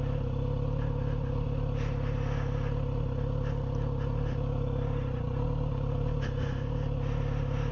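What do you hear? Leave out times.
Motorcycle engine running at steady low revs, with no revving up or down, and faint intermittent clicks over it.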